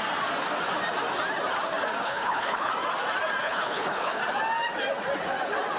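Studio audience laughing: many people at once in a steady, continuous wash of laughter.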